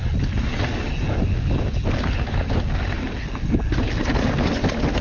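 Full-suspension mountain bike descending a rough trail at speed: tyres rumbling over dirt and rocks, with rapid clicks and knocks of the bike rattling over the bumps, and wind buffeting the body-mounted camera's microphone.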